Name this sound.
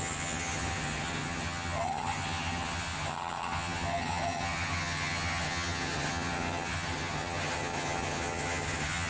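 armoured vehicle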